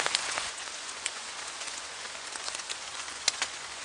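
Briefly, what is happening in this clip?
Rain falling in woodland: a steady patter with single drops ticking sharply on leaves.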